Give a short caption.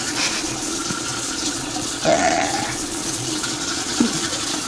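Toothbrush scrubbing teeth over a bathroom sink, with a tap running steadily.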